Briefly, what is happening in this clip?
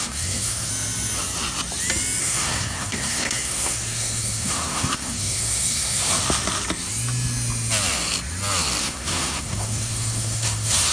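Electric nail drill running, its bit worked over the fingernails and the skin beside them in a finishing pass of a dry drill manicure. The motor hum comes and goes in short stretches, and its pitch dips and recovers again and again as the bit is pressed on. Scratchy bursts come from the bit rubbing the nail.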